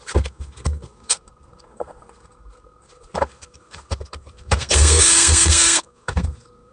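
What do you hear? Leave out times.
Clicks and knocks of metal motor parts and tools being handled on a wooden workbench while a gearmotor is taken apart.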